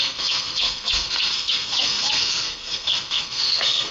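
A bird calling over and over in short, high notes that drop in pitch, about three a second, with a few other chirps mixed in.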